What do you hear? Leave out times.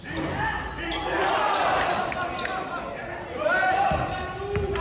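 Basketball game in a gym: a ball bouncing on the hardwood floor with short sharp knocks, amid players' and spectators' voices and shouts, all echoing in the large hall.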